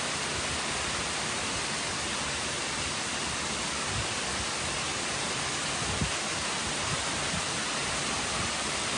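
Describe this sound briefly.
Heavy thunderstorm rain pouring steadily, an even hiss.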